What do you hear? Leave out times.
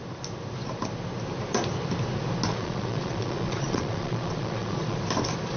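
Small metal parts of a Synchro-Compur leaf shutter being handled with the fingers.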